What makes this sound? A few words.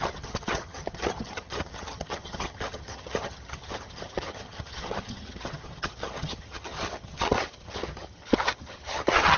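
footsteps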